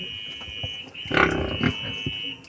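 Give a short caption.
Pigs, a sow and her piglets, grunting and squealing, with scattered knocks, over a steady high-pitched drone.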